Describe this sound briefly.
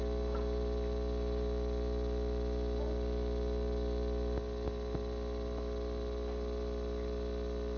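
Steady low electrical mains hum with a ladder of overtones and a thin, steady high whine, with a few faint, brief noises over it.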